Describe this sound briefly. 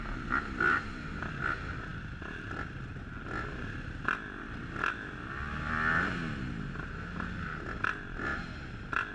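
A row of motocross bikes idling at the starting gate, their riders blipping the throttles in many short, sharp revs while waiting for the gate to drop.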